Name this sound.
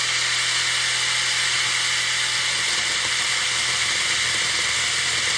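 angle grinder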